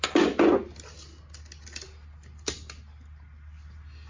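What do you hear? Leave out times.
Sharp metal taps and clinks from a hammer and a C-clamp valve spring compressor working the valves of a Case 188D cylinder head: three quick taps.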